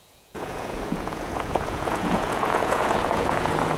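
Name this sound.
car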